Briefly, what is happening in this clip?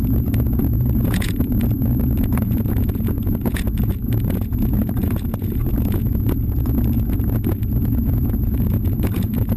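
Wind buffeting and rumbling on an action camera carried by a mountain biker riding a dirt singletrack, with rattles and knocks from the bike over the rough trail.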